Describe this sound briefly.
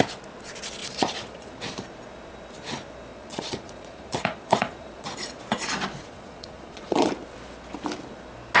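A kitchen knife chopping tomato and eggplant on a wooden cutting board: irregular sharp knocks of the blade striking the board.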